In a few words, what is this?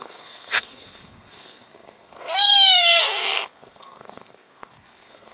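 cat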